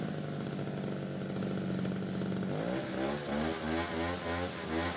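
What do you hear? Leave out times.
Small petrol engine of a power sprayer running after carburetor repair.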